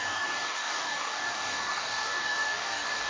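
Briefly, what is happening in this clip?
Handheld hair dryer blowing steadily, drying fresh paint on a plaster frame, with a constant high whine over the rush of air.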